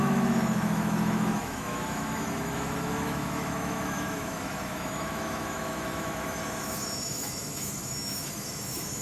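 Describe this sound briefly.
Steady whine and hum of aircraft engines heard inside a C-17 Globemaster's cargo hold.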